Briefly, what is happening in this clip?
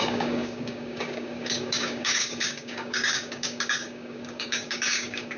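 Chopped onions sizzling in hot oil for a tadka, a steady hiss.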